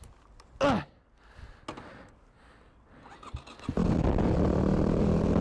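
Supermoto motorcycle engine, close to the microphone, comes in suddenly about three and a half seconds in and runs steadily.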